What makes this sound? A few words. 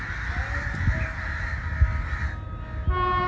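train horn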